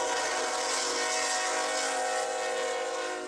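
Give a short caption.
Diesel freight locomotive's air horn sounding two blasts as the train approaches.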